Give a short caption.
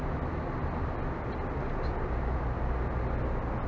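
Lorry engine running steadily at low speed, heard from inside the cab.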